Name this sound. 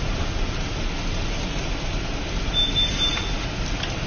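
alarm beeper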